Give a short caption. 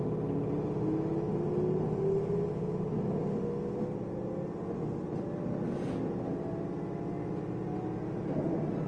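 Kintetsu 8800 series field-phase-control electric train standing at a station, its onboard equipment humming steadily.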